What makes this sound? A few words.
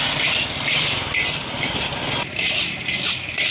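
wok stirring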